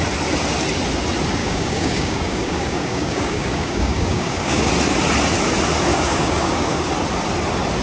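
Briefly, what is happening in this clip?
Sea surf.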